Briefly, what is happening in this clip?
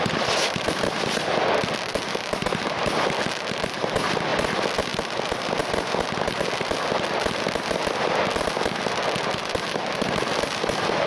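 Firework battery ('Ghosthunter') firing: a dense, unbroken run of sharp cracks and pops as shots rise and burst into crackling stars.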